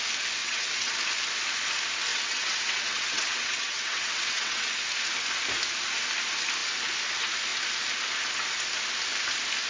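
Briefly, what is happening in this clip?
Fish fillets frying in a pan of tomatoes and peppers: a steady sizzle.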